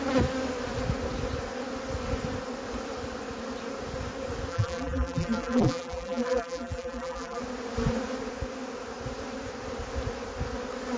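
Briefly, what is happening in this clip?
Honeybees humming steadily around an opened hive, the colony agitated. Several sharp knocks of wooden frames and a hive tool as the frames are handled.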